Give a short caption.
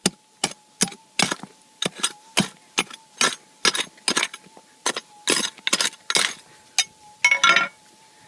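Rocks being prised out and knocked together while digging at a metal-detector target in bedrock: a long run of sharp stone clinks and knocks.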